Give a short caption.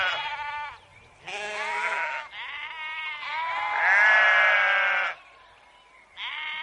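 Several sheep bleating one after another in a series of wavering calls, some overlapping.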